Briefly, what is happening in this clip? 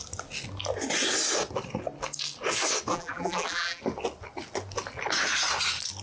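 Close-miked eating of cockle bibimbap and kimchi: steady chewing with many small mouth clicks, and a few louder bursts spread through.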